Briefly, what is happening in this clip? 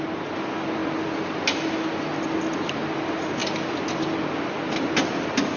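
A bunch of keys jangling and clinking against the metal fire alarm control panel in scattered light clinks.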